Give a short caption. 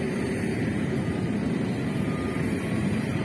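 Boeing 737 jet engines running at taxi power at a distance: a steady rumbling hiss with a faint high whine.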